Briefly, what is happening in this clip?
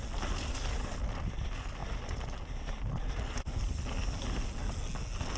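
Mountain bike, a Santa Cruz Megatower, rolling fast down a dirt forest singletrack: a loud, steady rush of wind on the on-board camera's microphone mixed with tyre noise on the dirt, with a few light clicks from the bike.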